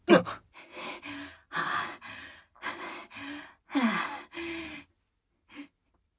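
A man breathing hard: a run of short, breathy gasps and huffs, a few carrying a little voice, that stops about five seconds in.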